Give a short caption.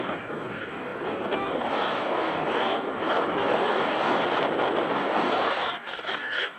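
Wind rushing over the microphone of a paraglider in flight.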